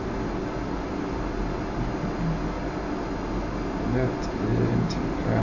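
Steady room background noise with a low hum, and a few brief murmured voice sounds in the last two seconds.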